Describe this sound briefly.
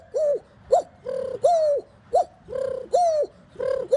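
A man's voice imitating bird calls.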